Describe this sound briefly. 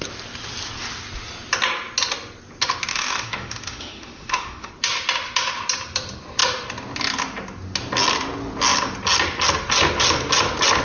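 Socket ratchet clicking while backing off the exhaust mounting bolt and nut on a motorcycle. It starts with scattered clicks.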